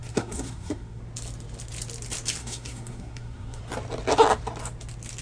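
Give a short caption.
Plastic wrapping crinkling and tearing.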